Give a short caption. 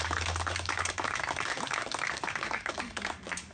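Applause.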